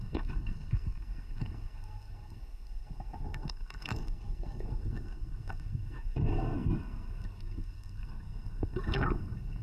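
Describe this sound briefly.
Muffled underwater water noise through an action-camera housing, with scattered knocks and clicks as the diver swims up with a speared fish.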